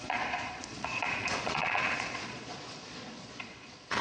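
A few sharp clinks with a short ring, the loudest three close together about two seconds in, then a short rush of noise about four seconds in.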